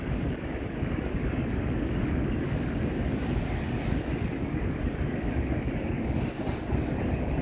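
Rushing water of the Niagara River rapids above the Horseshoe Falls, a steady even rush, with wind rumbling on the microphone.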